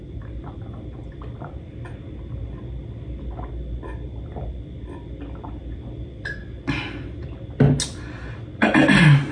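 Drinking from a water bottle: faint swallows for several seconds, then a sharp knock and a loud voiced exhale that falls in pitch as the drink ends.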